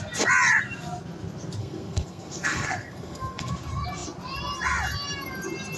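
An animal calling faintly: three short falling calls, about two seconds apart.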